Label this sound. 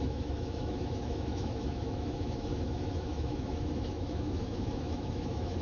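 griddle sizzling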